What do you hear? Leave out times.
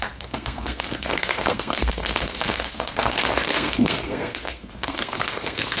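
Soft plastic packet of wet wipes crinkling as fingers fumble at a new, still-sealed pack, hunting for the opening tab.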